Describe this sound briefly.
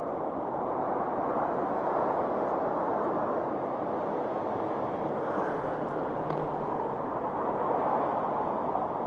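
Road traffic on a city bridge.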